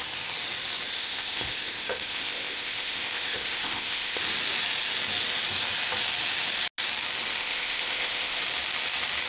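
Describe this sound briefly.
Oil-treated deodeok roots sizzling in a dry nonstick frying pan over low heat, with a few light taps of chopsticks and pieces being laid on the pan.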